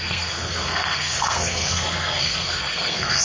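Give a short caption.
Forest ambience: a steady high insect drone with a few short bird chirps.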